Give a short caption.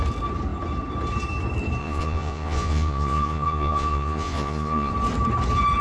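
Narrow-gauge passenger carriage running behind a steam locomotive, heard from on board.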